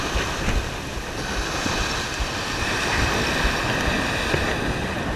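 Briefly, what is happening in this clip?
Ocean surf washing up the beach in a steady wash of noise, with wind rumbling on the microphone.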